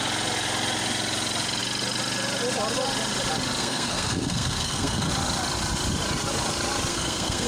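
An engine running steadily at idle under faint, indistinct voices. An irregular low rumble joins in from about halfway.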